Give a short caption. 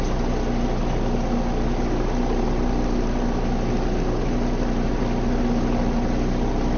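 Vintage motorboat's engine running steadily at cruising speed, with water rushing along the hull.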